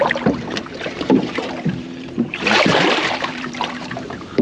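Water splashing against the side of an aluminium boat as a hooked turtle is pulled in by hand at the surface. The splashing comes in a louder burst about three seconds in, over a faint steady low hum, and there is a sharp knock near the end.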